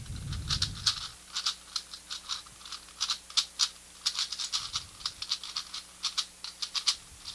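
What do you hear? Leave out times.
ShengShou 4x4 cube being turned fast: its plastic layers click and clack faintly in quick irregular runs.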